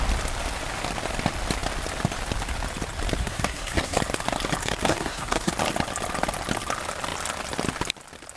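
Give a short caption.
Heavy rain falling steadily on a tarp shelter.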